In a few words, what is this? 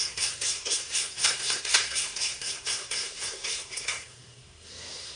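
ratcheting wrench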